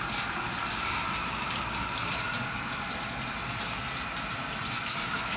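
Kitchen faucet running steadily into the sink, a constant rush of water.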